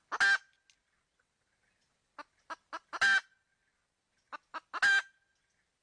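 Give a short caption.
Female junglefowl calling.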